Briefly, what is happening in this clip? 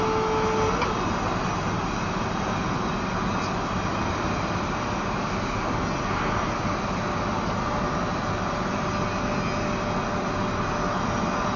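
Three-wheel electric forklift running.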